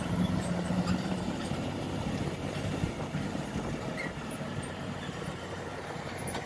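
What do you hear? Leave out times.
New Holland T7 tractor's diesel engine running steadily as it pulls a cultivator across a field.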